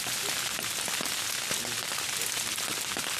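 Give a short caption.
Steady rain falling.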